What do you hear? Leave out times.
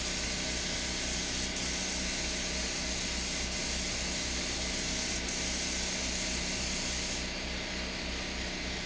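Air spray gun hissing as base coat is sprayed onto a car hardtop, over the steady low pulsing of a running air compressor.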